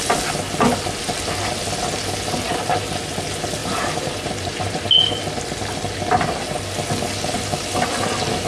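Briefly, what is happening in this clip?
King prawns in onion masala sizzling in a non-stick frying pan as the masala is fried down, while a wooden spatula stirs it, with scrapes and taps against the pan now and then.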